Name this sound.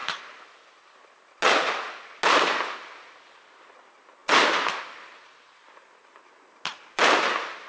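fireworks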